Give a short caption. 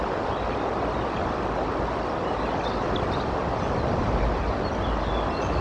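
Steady wind and rain noise with a river's rush beneath it, picked up by a nest cam's outdoor microphone.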